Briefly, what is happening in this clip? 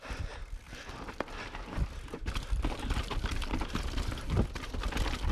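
Mountain bike descending a dirt trail at speed: tyres running over dirt and rocks and the bike rattling with a constant clatter of small knocks, with wind rumbling on the microphone.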